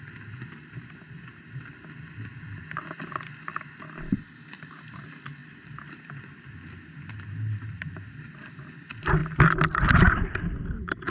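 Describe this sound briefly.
Muffled underwater water noise as heard by a submerged camera.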